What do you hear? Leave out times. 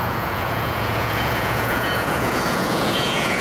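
AMT commuter train hauled by an ALP-45DP dual-mode locomotive passing a station platform at speed without stopping.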